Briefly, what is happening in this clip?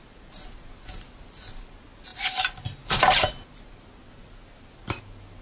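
Kitchen foley.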